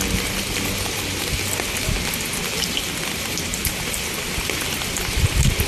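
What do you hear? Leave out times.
Rain falling: a steady hiss with scattered individual drops ticking.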